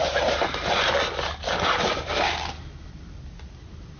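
Zipper of a small hard-shell carrying case being run open, with the case's fabric shell rubbing in the hands, a scratchy rasping for about three seconds.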